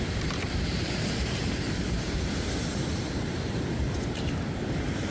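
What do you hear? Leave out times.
Wind buffeting the microphone over the steady rumble of surf, with a couple of faint clicks as driftwood is handled.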